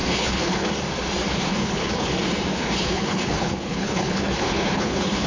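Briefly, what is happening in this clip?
Loaded oil tank cars of a freight train rolling past at a steady pace, a continuous rumble and clatter of steel wheels on rail. Brief high squeals from the wheels come and go now and then.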